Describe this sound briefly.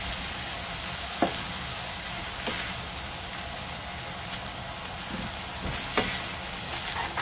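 Shrimp, pineapple, vegetables and rice sizzling in a hot nonstick frying pan while being stirred and scraped with a spatula.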